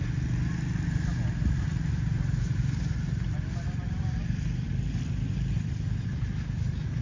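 A vehicle engine idling steadily: a low, even hum.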